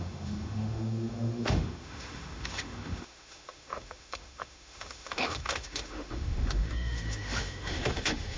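Car door shutting with a sharp thud about one and a half seconds in, over a low hum. Then a run of jangling and clicking as a bunch of car keys is put into the ignition, with a steady dashboard warning tone over the last few seconds.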